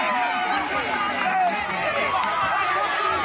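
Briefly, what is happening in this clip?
A group of boys' voices shouting and talking over one another in excited celebration, a jumble of overlapping voices with no single speaker standing out.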